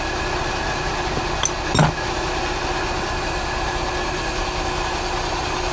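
Two sharp metallic clicks about two seconds in, the second one louder, as a small fuel pump and locking pliers are handled and knocked against each other. Under them runs a steady machine hum.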